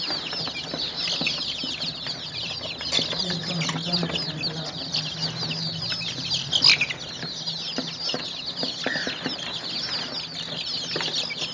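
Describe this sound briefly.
A flock of five-week-old Golden Misri chicks peeping continuously, a dense chatter of high chirps.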